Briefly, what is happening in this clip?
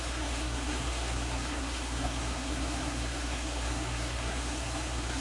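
Handheld angle grinder cutting a steel flat-bar bracket, its pitch dipping and recovering as the disc bites.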